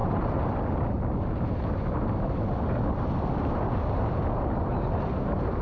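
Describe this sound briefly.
Strong wind, about 25 knots, blowing over the microphone of a GoPro aboard a J/99 sailing yacht, with water rushing along the hull. A steady loud noise throughout.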